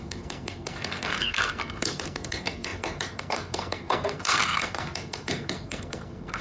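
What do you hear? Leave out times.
Plastic bags crinkling and small toys being picked up, set down and tapped on a paper sheet, in quick runs of clicks and rustles.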